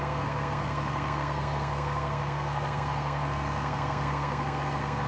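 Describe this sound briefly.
Truck engine running steadily to drive the hydraulics of an Effer 210 6S knuckle-boom crane while its extended boom is moved, an even drone with a steady higher whine over it.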